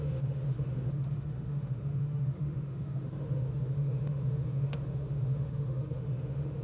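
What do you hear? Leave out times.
Steady, low-pitched mechanical hum of a running motor, unchanging throughout.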